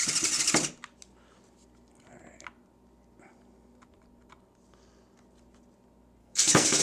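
Hammerhead screwdriver driven against a stuck case screw on a battery pack in two short bursts, about half a second in and near the end, each a loud, rapid chattering clatter as the bit fails to turn the screw out. Light clicks of handling in between.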